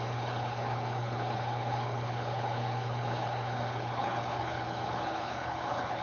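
Alliant vertical knee milling machine running steadily, its spindle turning an end mill to cut a metal bracket, with a steady low hum. The owners say the mill's head is shot and gives a growling noise.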